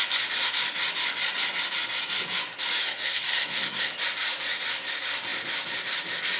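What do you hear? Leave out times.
Hand sanding with fresh sandpaper inside a fiberglassed model-jet intake duct.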